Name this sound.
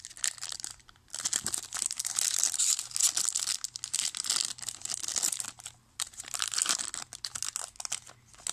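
foil wrapper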